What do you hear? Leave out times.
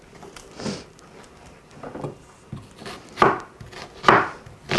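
Chef's knife cutting peppers and onion into strips on a wooden cutting board. Scattered single cuts knock on the board.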